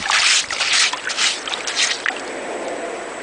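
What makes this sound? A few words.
dog digging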